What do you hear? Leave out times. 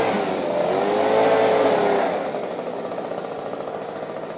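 Stihl SH86 leaf blower's 27.2 cc two-stroke engine, carried on a homemade backpack frame. It is revved up and down again and again, about ten rises and falls in pitch.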